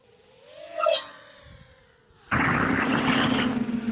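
Racing quadcopter's electric motors and propellers heard from its onboard camera. A whine glides in pitch and swells up and falls away about a second in. From about two and a half seconds a loud, steady rushing noise with a low hum takes over.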